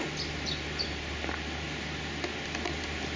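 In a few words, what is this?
bird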